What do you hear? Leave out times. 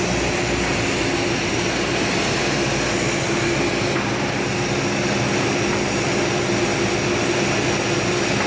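Aluminium rod continuous casting and rolling line running: a loud, steady mechanical drone with a constant hum and a hiss over it.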